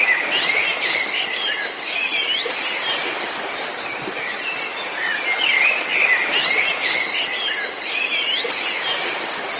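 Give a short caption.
Birds chirping and calling over a steady background hiss.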